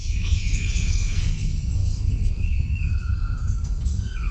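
Birds calling in the morning: several held, whistled notes and short chirps over a low, steady rumble.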